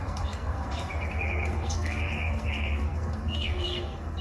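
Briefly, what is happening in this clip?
Small birds chirping in a run of short trills, over a steady low hum, with scattered faint clicks of a pit bull crunching on a raw turkey neck bone.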